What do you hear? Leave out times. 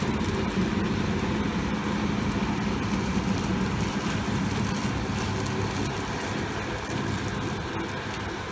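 New Holland TC5070 combine harvester running steadily while harvesting sunflowers, a continuous engine and threshing-machinery hum.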